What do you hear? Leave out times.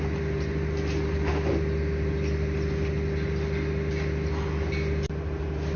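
Steady low mechanical hum of a diesel engine or mill machinery running, with a few short rustles and knocks over it.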